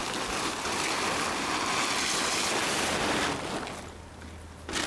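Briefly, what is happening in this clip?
Plastic tarp rustling and crinkling in uneven surges as it is handled and dragged over and off a horse.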